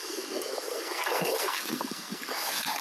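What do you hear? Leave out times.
Pond water sloshing and splashing.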